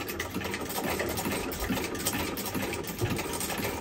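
Hand-cranked antique sewing machine stitching, a rapid, even clatter.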